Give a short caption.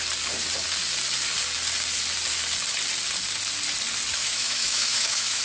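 Pork medallions on a gas grill's griddle plate and bacon-topped asparagus in a pan sizzling steadily over the burners.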